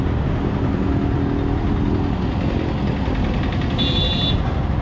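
Motorcycle riding along a road, a steady low rumble of engine and road noise, with one short horn beep about three and a half seconds in.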